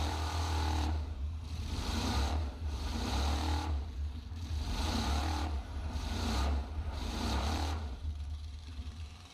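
2004 Dodge 3/4-ton demolition-derby pickup's engine, heard from inside the cab, revved hard about six times in a row, roughly a second and a half apart, then easing back toward idle for the last second or two.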